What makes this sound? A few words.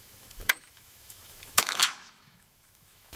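rifle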